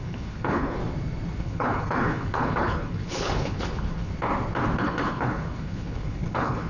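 Chalk writing on a blackboard: about a dozen irregular short taps and scratchy strokes as words and a sketch are drawn, over a steady low room hum.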